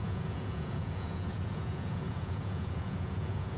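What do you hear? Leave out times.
Steady low rumble of an Airbus A320's engines at idle and the airframe rolling, heard inside the cockpit as the airliner taxis off the runway after landing.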